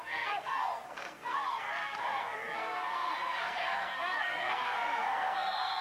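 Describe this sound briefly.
Football crowd yelling during a play.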